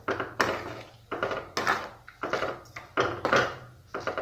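Metal ladle stirring milk and rice for kheer in a metal pan, scraping and knocking against the pan's sides and bottom in quick, irregular strokes, about two to three a second.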